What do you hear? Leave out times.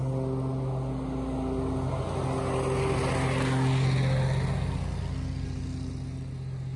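Grasshopper 329 zero-turn mower with a Vanguard big-block V-twin engine running at a steady speed while its deck mulches dry leaves.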